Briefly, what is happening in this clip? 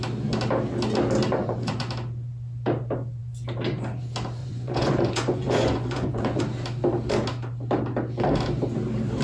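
Hand-cranked benchtop slip roller turning, its gear set and rollers clicking and clunking as a sheet-metal piece is fed through and curved, with the cranking stopping briefly a few times.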